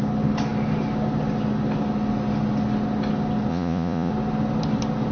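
Steady low electrical hum from the recording setup, with a few faint computer mouse clicks, two in quick succession about four and a half seconds in.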